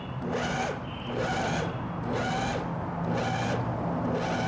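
Food processor pulsed in short bursts about once a second, its motor whirring as the blade chops chilled cubed salmon into a coarse mix.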